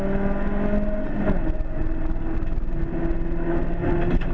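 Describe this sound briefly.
BMW rally car's engine heard from inside the cabin, revving hard through the gears: the pitch climbs again and again and drops back at each gearshift.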